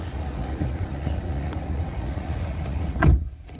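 Ford 6.7-litre Power Stroke V8 diesel idling with a steady low rumble. A little past three seconds in comes one loud thump, the driver's door shutting, after which the engine sounds much quieter and muffled.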